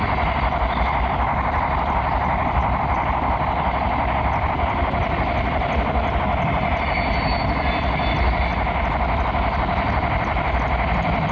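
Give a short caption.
Steady rolling rumble and rattle of an HO-scale model train on the track, picked up up close by a camera riding on a flatcar pushed by a model diesel locomotive.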